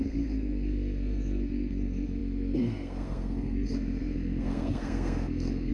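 BMW S1000RR's inline-four engine dropping in revs, then running steadily at low revs as the bike slows, with a couple of brief clicks about three and a half and five and a half seconds in.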